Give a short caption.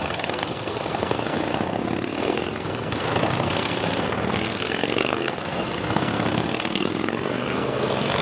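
A group of motorcycle engines running and revving, the sound surging irregularly.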